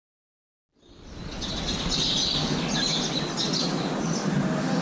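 Dead silence for about a second, then a steady hum of background noise fades in, with small birds chirping again and again over it.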